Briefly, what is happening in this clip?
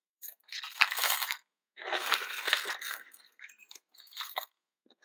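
Loose coins, keys and small metal odds and ends clinking and jingling as a hand rummages through a junk drawer.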